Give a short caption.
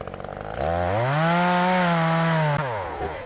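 Gasoline chainsaw idling.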